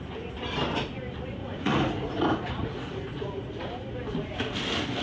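Two hard knocks in a kitchen: a loud, sharp one about one and a half seconds in and a lighter one about half a second later, over faint background voices.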